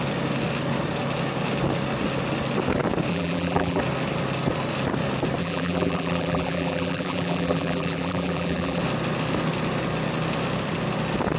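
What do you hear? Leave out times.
Motorcycle engine running steadily at an even cruising speed, with wind rushing over the microphone.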